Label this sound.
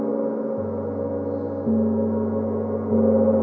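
gong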